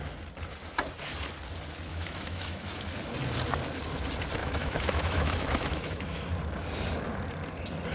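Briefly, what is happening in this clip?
Wind buffeting the microphone over the rumble of mountain bike tyres rolling on a wet gravel trail.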